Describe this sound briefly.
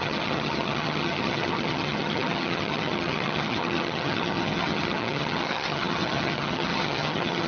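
Lift-type concrete mixer machine running steadily, its engine and turning drum making a continuous mechanical din.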